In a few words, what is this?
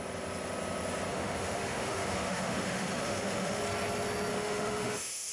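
diesel locomotive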